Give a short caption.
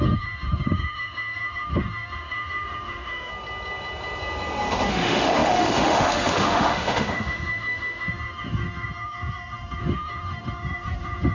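Dutch level-crossing warning bells ringing steadily.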